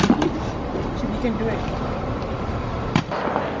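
A plastic water bottle tossed and landing on concrete pavement, two short sharp clacks: one just after the start and a louder one about three seconds in.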